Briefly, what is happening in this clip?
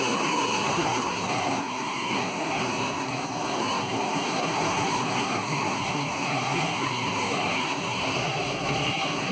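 Rough sea surf breaking onto a rocky shore: a steady, loud rush of churning water.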